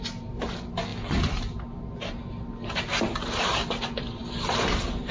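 A heavy lead-acid golf cart battery being lifted off a bathroom scale and set down, with handling and shuffling noises. There is a dull thump about a second in, then scuffing and a short knock.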